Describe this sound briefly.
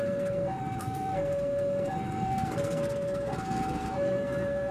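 Railway level-crossing warning alarm sounding an even two-tone chime, alternating high and low without pause. Under it is the low running noise of a diesel locomotive passing close by on a shunting move.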